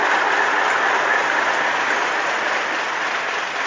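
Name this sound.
diesel train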